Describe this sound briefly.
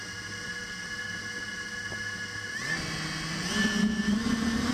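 Multirotor drone's electric motors and DAL 6045 tri-blade propellers, heard from the craft's own camera.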